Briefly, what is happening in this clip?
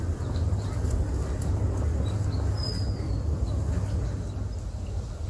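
Ducklings peeping.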